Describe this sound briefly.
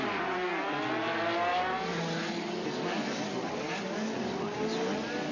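A pack of 1987 Formula One cars racing, several engines revving at once, their pitches rising and falling and crossing over one another.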